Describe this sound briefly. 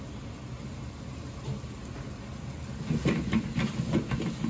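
Stir-frying in a wok over a high gas flame: the burner runs with a steady roar while the fried rice sizzles, and a metal ladle and turner scrape and clank against the wok.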